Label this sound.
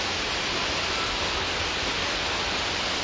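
ambient noise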